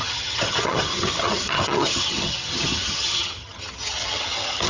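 A cardboard MacBook Pro box being handled on a tabletop: a few short rubs and knocks about a second in and again near the end.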